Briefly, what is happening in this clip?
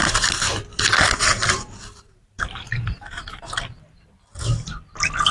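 Raw chicken pieces washed by hand in turmeric water in a steel bowl: irregular bursts of splashing and wet squelching with short pauses between handfuls, and a few sharp clicks.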